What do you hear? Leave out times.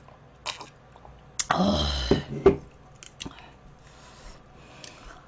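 Close-miked eating of crispy fried chicken: crunchy bites and chewing, with scattered short crackles.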